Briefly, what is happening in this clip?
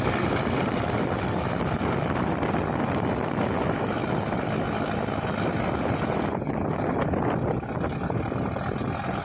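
Mahindra Arjun Novo 605 DI 4WD tractor's diesel engine running steadily under heavy load as it drags a loaded trolley through deep mud.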